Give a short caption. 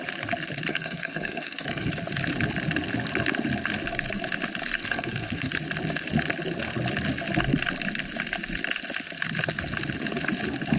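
Underwater ambience on a coral reef: a dense, continuous crackle of short clicks over a steady hiss.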